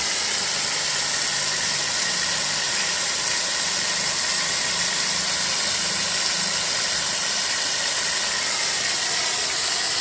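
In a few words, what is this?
chicken, hose water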